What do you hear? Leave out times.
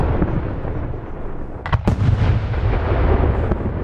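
5-inch aerial firework shells firing and bursting overhead: about eight sharp bangs.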